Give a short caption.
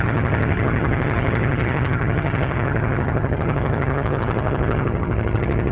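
Laser 180 four-stroke model aircraft engine in a large RC Tiger Moth biplane, running with a rapid popping beat at low throttle as it taxis.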